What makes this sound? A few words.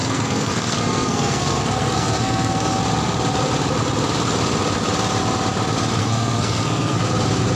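boat engine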